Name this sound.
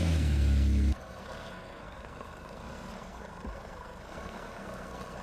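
SUV engine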